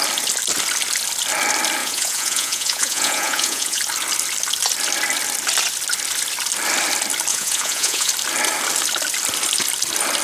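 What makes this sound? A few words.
footsteps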